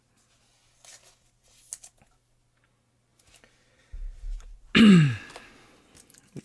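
A couple of faint clicks as trading cards are handled and laid down, then about five seconds in a single loud cough from a man, dropping in pitch over about half a second.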